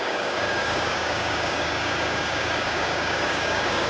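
Chevrolet Captiva engine idling steadily, heard from the open cargo area, with a faint high steady tone over the hum.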